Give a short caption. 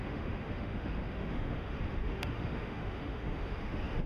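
Freight train of autorack cars rolling past: a steady rumble of steel wheels on the rails.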